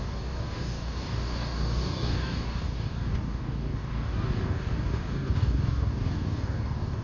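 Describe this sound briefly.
Street traffic.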